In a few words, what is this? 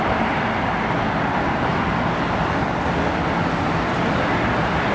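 jet engine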